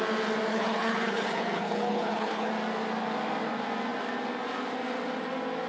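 Four-cylinder dirt-track race cars running together as a pack, a steady engine drone that slowly gets quieter.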